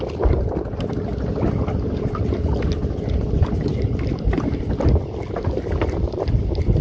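Small waves lapping and slapping irregularly against a wooden boat's hull, with wind rumbling on the microphone.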